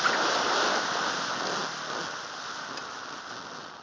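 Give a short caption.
Yamaha motocross bike's engine being ridden hard, the throttle opening and closing so the noise surges and falls away several times.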